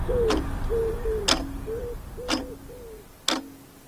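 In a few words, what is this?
clock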